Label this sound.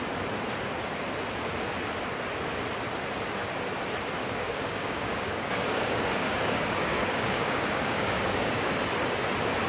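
rapids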